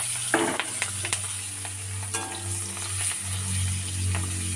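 Sliced onions, green chillies and bay leaves sizzling as they fry in hot oil in an aluminium kadai, with a metal spatula stirring and clicking against the pan. A steady low hum runs underneath.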